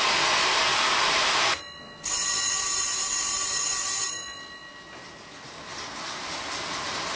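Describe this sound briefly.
Rope-haulage winding engine running with a steady noise that cuts off sharply.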